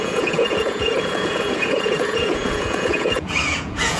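Small desktop 3D printer (Turnigy Fabrikator II Mini) running, its stepper motors whirring in short, shifting tones as the print head moves. About three and a half seconds in, a hissier sound takes over, pulsing about twice a second.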